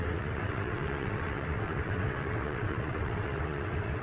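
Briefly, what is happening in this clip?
Sound unit of a large-scale model diesel locomotive playing a steady engine idle while the train stands, with a low rumble underneath.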